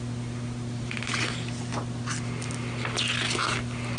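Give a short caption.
Pages of a glossy photo book being handled and turned: a handful of short, scattered paper rustles and crinkles over a steady low hum.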